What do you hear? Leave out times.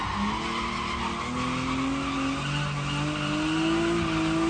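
Drift car engine revving hard, its pitch climbing and dropping again and again.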